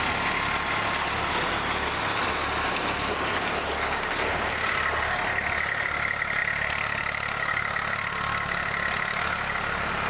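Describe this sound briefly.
Tractor engine running at a steady speed, driving a maize sheller whose steady mechanical noise runs over the engine's low, even drone.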